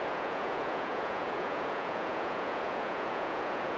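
Loud, steady hiss of a VHF radio receiver with no signal, the static of an open FM channel once the ISS downlink has faded out. It cuts off suddenly just after the end.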